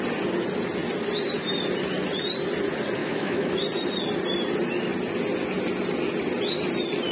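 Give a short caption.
Hot oil sizzling steadily around a whole chicken deep-frying in a wok. A few short, faint, high chirps come through now and then.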